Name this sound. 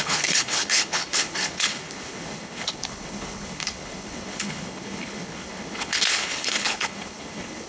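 hand saw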